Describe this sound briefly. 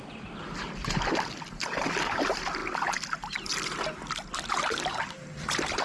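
A hooked small smallmouth bass splashing at the water's surface as it is reeled in.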